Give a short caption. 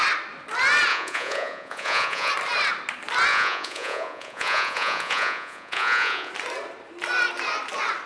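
A group of young children chanting loudly in unison, with rhythmic hand clapping in time with the chant.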